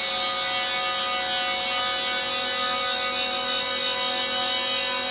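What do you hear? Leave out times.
CNC router spindle running with a steady high whine while its bit faces off the top of a redwood board, with the rough, rasping noise of the cut.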